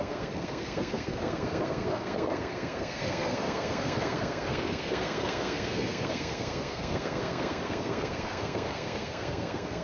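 Ocean surf breaking and washing up a sandy beach, with wind buffeting the microphone in gusts.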